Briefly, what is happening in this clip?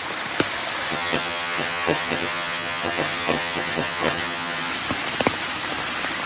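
Steady rain: an even hiss with irregular sharp taps of single drops landing close by.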